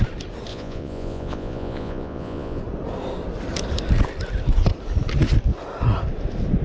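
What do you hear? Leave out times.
Irregular knocks, rubs and scrapes of handling on a rod-mounted camera as a spinning reel is cranked against a hooked bat ray, over a steady background hiss.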